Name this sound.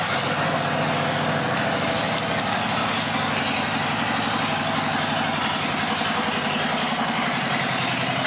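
motorcycle engine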